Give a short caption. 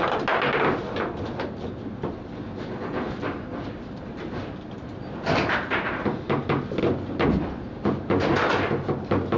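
Table football in play: the hard ball being struck and trapped by the plastic figures and rattling off the table walls, with the rods knocking at their stops. The knocks come in irregular clusters.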